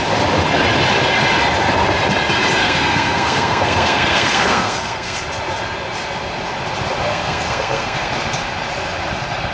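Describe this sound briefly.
Freight train of empty flatcars passing close at speed, its wheels clattering over the rail joints with a high metallic ringing.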